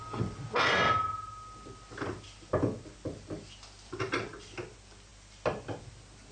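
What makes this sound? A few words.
spray can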